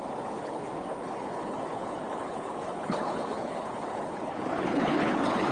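Steady flow of a small river's water, with a passing vehicle swelling in louder about four and a half seconds in.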